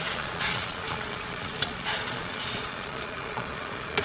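Water boiling in a hammered aluminium saucepan of greens, a steady low hiss, with a few light clicks of long wooden chopsticks against the pan as the leaves are stirred.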